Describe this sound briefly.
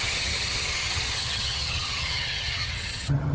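Angle grinder grinding a steel weld.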